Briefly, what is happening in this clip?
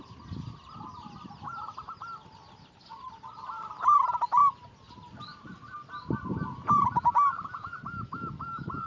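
Zebra dove (perkutut) singing: rolling, trilled cooing notes throughout.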